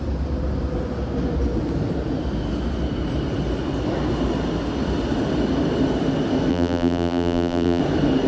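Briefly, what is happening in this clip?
Madrid Metro train running, a steady loud rumble overlaid by several high whining tones that slowly drop in pitch.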